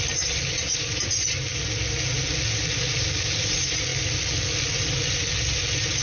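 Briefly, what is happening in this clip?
Paneer and masala sizzling in a kadhai as a metal spatula stirs and scrapes through it.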